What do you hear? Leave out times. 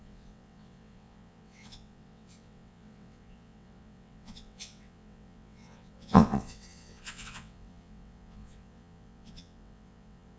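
Scattered clicks and knocks from handling things at a desk, over a faint steady hum.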